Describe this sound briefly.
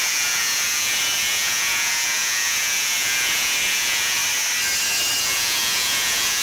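Angle grinder with a cutoff wheel cutting through the lip of a brake dust shield, a loud whine over a gritty grinding noise.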